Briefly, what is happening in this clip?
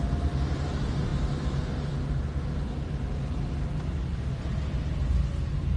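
Car engine and road noise heard from inside the cabin while driving slowly: a steady low rumble.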